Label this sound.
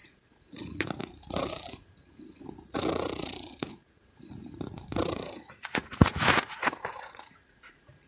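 cat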